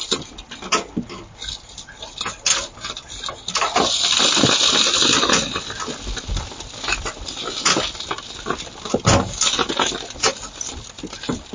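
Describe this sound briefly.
Soil and small stones falling from a homemade shaker table and pattering and clattering down a sloped corrugated sheet onto a pile. The knocks come irregularly.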